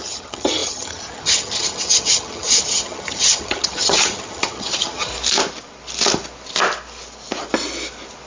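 Chef's knife chopping a Korean green onion (daepa) into large pieces on a bamboo cutting board: irregular sharp knocks of the blade hitting the wood, about one or two a second, thinning out near the end.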